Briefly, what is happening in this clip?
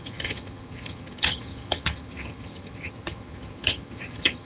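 A cat chewing and tearing at a raw goose neck: irregular sharp clicks and crunches of teeth on raw meat and bone.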